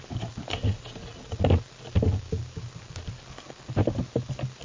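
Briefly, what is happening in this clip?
Footsteps over garden rocks and mulch, picked up through a body-worn camera along with knocks to the camera itself: a run of irregular dull thumps and scuffs.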